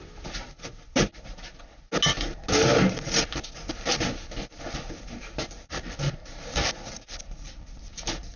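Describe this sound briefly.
Hands working high-temperature insulation into place around the heat exchanger: irregular rubbing, scraping and rustling with a few sharp knocks.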